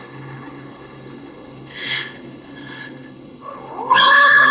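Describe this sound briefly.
A cat's long yowl.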